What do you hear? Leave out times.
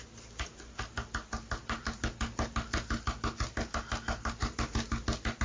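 A hand rapidly tapping the rim of a plastic gold pan during panning, to settle the heavy black sand to the bottom.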